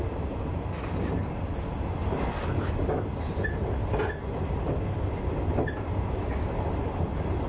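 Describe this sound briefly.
Electric train running along the line, heard from inside the front cab: a steady rumble of wheels on rail with faint, irregular clicks.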